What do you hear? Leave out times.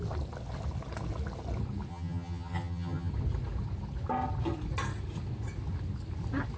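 Hilsa fish curry bubbling in a pan over a wood-fired clay stove.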